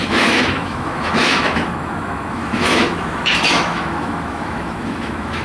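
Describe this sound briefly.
Six short scrapes and clatters as a baker's long-handled metal tools work flatbreads out of a clay tandoor oven and set them down on its dome.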